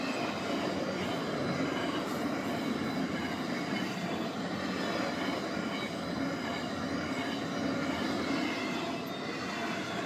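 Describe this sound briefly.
Double-stacked container wagons of a freight train rolling past close by: a loud, steady rumble of steel wheels on rail, with wavering high-pitched tones over it.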